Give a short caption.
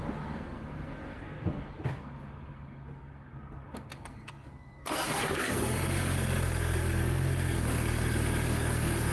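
A low hum.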